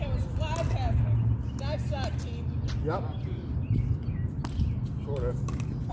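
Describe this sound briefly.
Pickleball rally.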